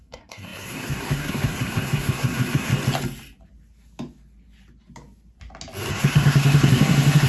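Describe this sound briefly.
Singer 201K electric sewing machine, freshly serviced, running in several bursts as it stitches through leather: a fast, even stitch ticking over the motor's hum. Between runs there are quiet pauses with small clicks of handling.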